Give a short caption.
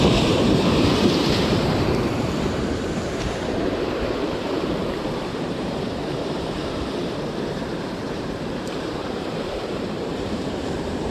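Heavy surf surging and breaking against the boulders of a rocky breakwater, with wind buffeting the microphone.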